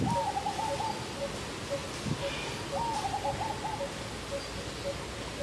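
Animal calls: a steady single-note call repeating about twice a second, and twice a short run of quick hooting notes above it. There is a soft low thump near the start.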